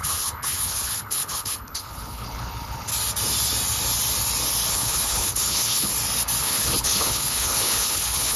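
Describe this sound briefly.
Paint being sprayed: a steady hiss of spray.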